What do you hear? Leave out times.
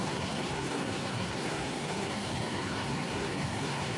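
Steady rain falling, an even hiss.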